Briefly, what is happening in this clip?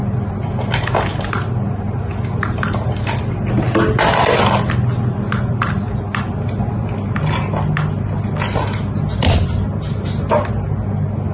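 Remote-control toy mouse running over a tiled floor: light clicks and clatters of the toy on the tiles over a steady low hum.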